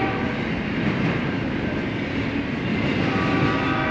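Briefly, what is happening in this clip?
Westbound BNSF freight train led by locomotive 5147 passing.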